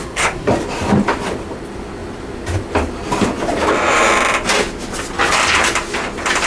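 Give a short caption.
Handling noises: scattered clicks and knocks and a few longer rustling stretches.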